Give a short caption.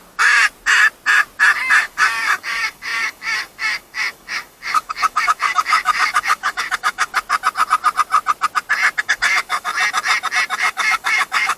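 Waterfowl calling.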